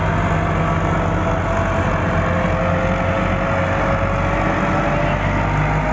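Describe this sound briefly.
Massey Ferguson 385 tractor's four-cylinder diesel engine running under heavy load as it pulls a loaded sugarcane trolley out of soft ground. The deep engine note is steady, with a fainter whine that slowly rises and falls.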